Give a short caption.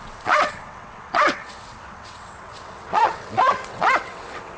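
Dogs barking repeatedly while they play and wrestle.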